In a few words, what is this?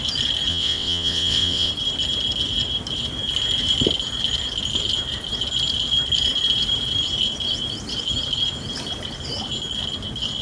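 insects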